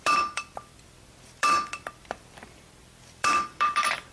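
Hand hammer striking a red-hot steel bar on an anvil, forging the square shank of a hardy. Three heavy blows about a second and a half apart, each with a short metallic ring and a few lighter rebound taps after it.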